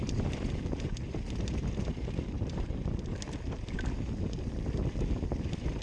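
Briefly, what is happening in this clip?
Enduro mountain bike descending a dirt trail at speed: wind rushing over the microphone and tyre rumble, with frequent sharp clicks and rattles from the bike over bumps.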